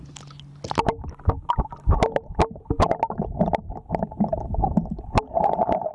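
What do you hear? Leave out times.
Muffled sloshing, bubbling and knocking of lake water heard through an underwater camera as a smallmouth bass is released.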